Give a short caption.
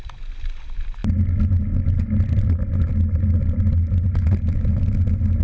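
Mountain bike rolling down a dirt singletrack, heard through an action camera: wind buffeting the microphone, tyres on dirt, and rattles and ticks from the bike.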